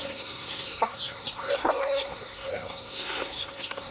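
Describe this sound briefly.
Chickens clucking on and off, over a steady high-pitched drone. Sharp metallic clinks of a ladle against stainless steel plates sound now and then.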